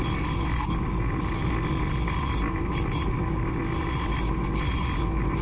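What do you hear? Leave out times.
Delta benchtop bandsaw running steadily, its blade cutting through a stack of six plywood sheets.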